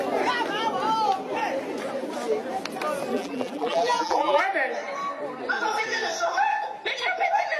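Several voices talking over one another, with a man speaking into a microphone among them.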